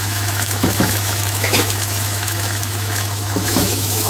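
Raw chicken pieces sizzling in hot oil in a non-stick pan, with a few short knocks from a wooden spatula against the pan as the pieces are turned.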